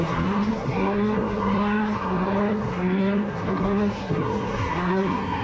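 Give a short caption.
Sports car doing donuts: its engine held at high revs with the pitch wavering up and down as the throttle is worked, over continuous tyre squeal from the spinning rear wheels.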